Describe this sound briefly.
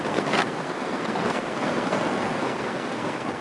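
In-flight cabin noise of a small single-engine Grumman airplane.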